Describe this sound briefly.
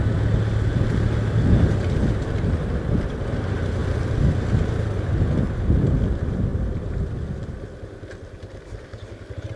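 Motorcycle engine running as the bike is ridden.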